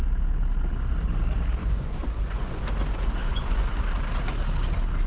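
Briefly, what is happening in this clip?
Eicher Terra 16 tipper truck's diesel engine running in the cab as the truck drives over a rough, rocky dirt track: a deep, steady rumble with the cab rattling.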